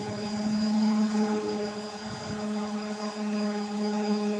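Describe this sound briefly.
Electric palm sander running steadily with a constant motor whine while sanding the wooden top of a kitchen island before its clear coat, with some rougher scuffing now and then as the pad works the wood.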